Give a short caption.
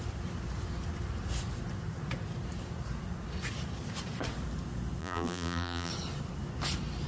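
A few sharp knocks as a Toyota 18R cylinder head is lifted and tilted on a wooden block, over a steady low hum.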